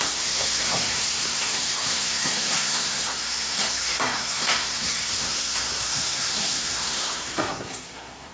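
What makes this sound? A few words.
toy claw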